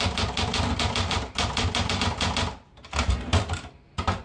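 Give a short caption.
Olympia Traveller portable manual typewriter being typed on.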